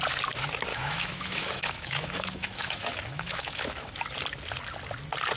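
Wet squelching and sloshing as hands knead and scrub raw beef intestines with green leaves in a basin of water. Under it, a low rising tone repeats every half second or so.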